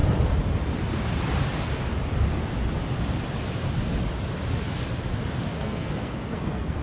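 Sea surf surging and breaking against a rocky shore, with wind rumbling on the microphone. The wash of the surf swells about one and a half seconds in and again about four and a half seconds in.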